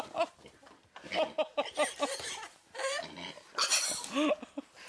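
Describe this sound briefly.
Oxford Sandy and Black piglets grunting and squealing in many short, irregular calls as they are handled and steered by hand.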